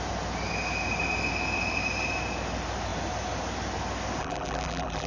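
KiHa 126 diesel railcar idling at the platform, its diesel engine giving a steady low rumble and hum. About half a second in, a high steady tone sounds for about two seconds.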